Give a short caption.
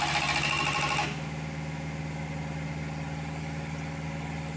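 Hydraulic breaker on a Caterpillar 305.5E2 mini excavator hammering rock in three bouts.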